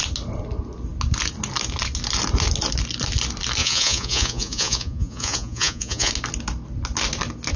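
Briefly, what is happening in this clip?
Bakugan trading-card booster pack being torn open by hand: irregular bursts of tearing and crinkling of the pack wrapper, with short pauses between them.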